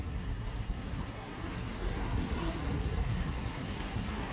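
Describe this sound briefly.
Ocean surf breaking on a sandy beach, a steady wash of noise, with wind rumbling on the microphone.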